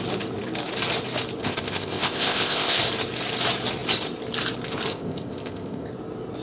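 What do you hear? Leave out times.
Plastic bag crinkling and rustling, with small clicks and knocks as a package of ground beef is handled. A faint steady hum runs underneath.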